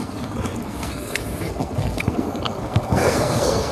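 Close-miked eating sounds: a mouth chewing smoked pork and rice, with many small wet clicks and smacks, and a hand working the food on banana leaves. About three seconds in there is a louder rustling stretch as a handful of rice is lifted to the mouth.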